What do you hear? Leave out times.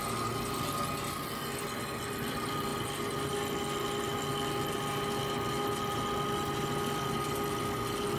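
Hankook Protec-9NC CNC lathe taking a heavy roughing cut on a shaft at 0.350 in (8.89 mm) depth of cut and 0.020 in per revolution feed. The machine runs steadily with a constant whine of several tones over the cutting noise.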